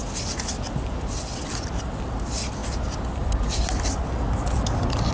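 PTFE tape being pulled off its plastic reel and wound tightly around the male thread of a brass radiator valve insert: faint, soft rustling and scratching with a few small clicks, one sharper about three and a half seconds in.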